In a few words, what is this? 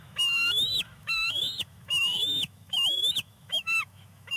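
bald eagle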